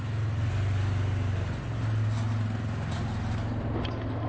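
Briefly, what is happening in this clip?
Quad (ATV) engine running steadily at low speed, a loud low drone, heard close from a camera mounted on the plow-fitted quad.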